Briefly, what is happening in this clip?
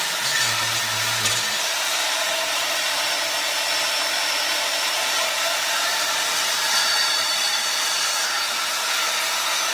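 Bauer 10 amp variable-speed portable bandsaw running steadily as its blade cuts down through a hollow extrusion clamped in a vise.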